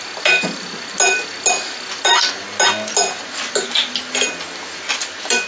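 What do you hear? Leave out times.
Irregular light clinks and clicks of cutlery and dishes at a meal table, about twenty in all.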